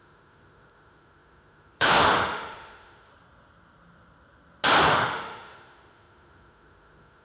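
Two shots from a Taurus PT111 G2 Millennium 9mm pistol, a little under three seconds apart, each ringing out in the echo of an indoor range. A few light clicks come just before them.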